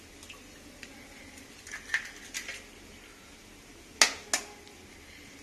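A steel spoon tapping raw eggs to crack their shells: several sharp clicks, mostly in pairs, the loudest pair a little past the middle.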